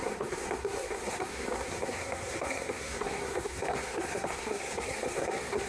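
Hand-crank spiralizer cutting a raw sweet potato into spiral noodles. The crank and blades make a continuous rasping, with many irregular sharp clicks as the hard potato is sliced.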